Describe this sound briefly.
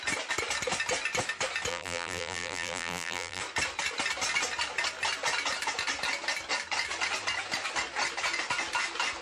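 Pots and pans being banged rapidly in a noise-barrage protest: a loud, dense metallic clatter that never lets up.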